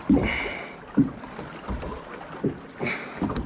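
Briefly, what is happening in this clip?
Scattered clicks and knocks of fishing tackle being handled on a bass boat's deck, from pliers, rod and lure.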